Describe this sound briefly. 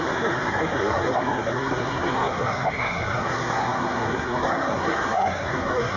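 Many children's voices shouting and chattering at once, a dense, continuous crowd babble with a steady low hum underneath.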